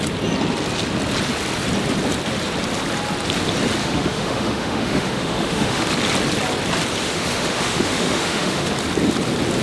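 Breaking waves and churning water with wind buffeting the microphone, over the steady running of a center-console boat's outboard motors as it pushes through rough water.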